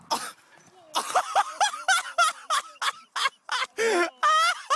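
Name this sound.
human voice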